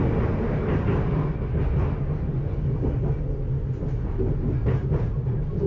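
Detroit People Mover linear-induction-motor train car running along its elevated steel track, heard from inside the car: a steady low rumble, with a few sharp clicks about four and a half seconds in and a short tone near the end.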